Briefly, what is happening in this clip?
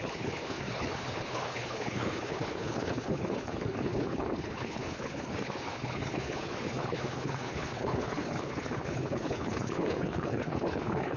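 Coal train's hopper cars rolling past with a steady rumble of wheels on the rails, mixed with wind on the microphone.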